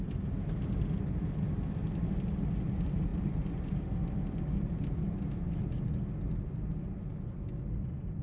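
Steady low rumble of engine and tyre noise inside the cabin of a 1988 Toyota Celica convertible driving on a back road, easing off a little near the end as the car slows.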